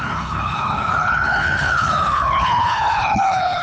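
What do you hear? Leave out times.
Police sirens of an approaching escort. First a quick warble.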